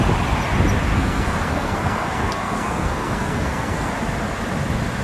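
Floodwater of the swollen Nogoa River rushing past: a steady, even rushing noise.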